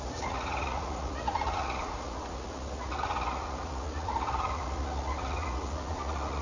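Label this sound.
crane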